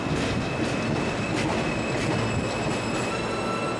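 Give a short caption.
R160 subway train approaching and braking to a stop alongside the platform.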